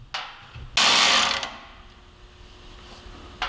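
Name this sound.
cordless ratchet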